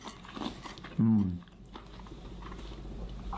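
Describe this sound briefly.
A person eating: a fork cutting meat on a plate and chewing.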